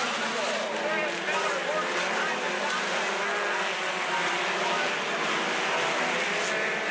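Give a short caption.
A pack of four-cylinder sport compact race cars running together around a dirt oval, their engines revving up and down through the corners in a steady din.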